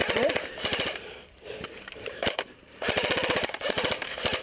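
Airsoft guns firing full-auto: a burst of about a second, a single shot, then a longer burst of nearly two seconds of rapid clicking shots.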